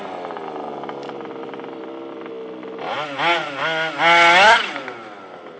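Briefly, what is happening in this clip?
The small two-stroke petrol engine of a large-scale RC buggy, on its first run after winter storage, revving in short throttle bursts.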